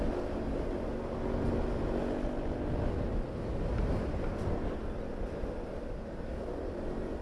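Motorcycle riding at speed: its engine running steadily under wind noise on the microphone and road rumble.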